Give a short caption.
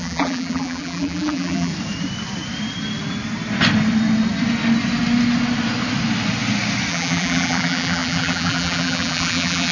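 Steam locomotive C61 2 being turned on a roundhouse turntable.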